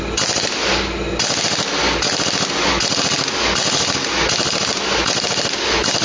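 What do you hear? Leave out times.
Repeated sharp metal-on-metal blows on a steel flywheel puller, working to free a stuck flywheel. The blows come in runs.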